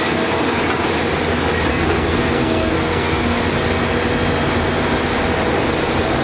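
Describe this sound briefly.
Diesel engines of a Kobelco hydraulic excavator and a dump truck running steadily with an even hum while the excavator loads dirt.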